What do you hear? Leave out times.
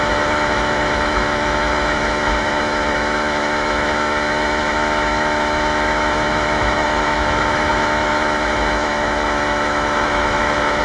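Jawa 20 Pionýr moped's 50 cc single-cylinder two-stroke engine running at an even cruising speed under way, its pitch holding steady.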